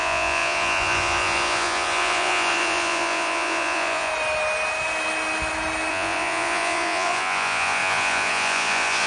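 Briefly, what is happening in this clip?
Electric plunge router running in a homemade sled jig while surfacing a wooden board. A steady high motor whine rides over the hiss of the bit cutting.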